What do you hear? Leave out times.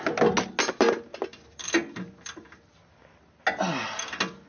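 Hand socket ratchet clicking in quick runs as nuts are run down and tightened on a Ford 8-inch differential housing, with short pauses between runs.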